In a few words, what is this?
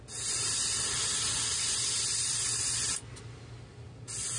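airbrush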